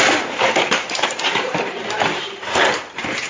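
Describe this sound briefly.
Cardboard box and packaging rustling, scraping and knocking as a toy fire truck is pulled out of its box.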